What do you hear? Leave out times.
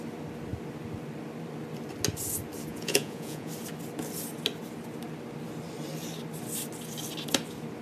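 Desk work on paper: a steel ruler set down and shifted on a sheet over a cutting mat, the paper sliding, and a pencil scratching short strokes along the ruler, with a few sharp taps. A low steady hum runs underneath.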